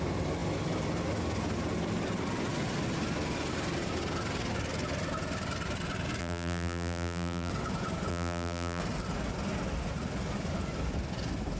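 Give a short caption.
A CC 201 diesel-electric locomotive passes close by with its engine running. A long string of passenger coaches follows, rolling past steadily on the rails.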